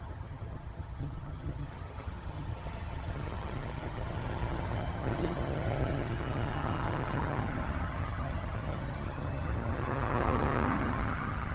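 Street traffic heard from the kerb: a diesel open-top double-decker bus draws past about halfway through, with a faint high whine over its rumble, and a car passes near the end.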